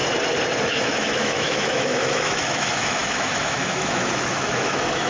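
Sound decoder in an H0-scale Y6 railbus model playing its diesel engine idling, a steady hum, with a single click about half a second in.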